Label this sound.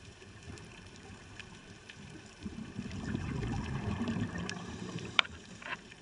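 scuba regulator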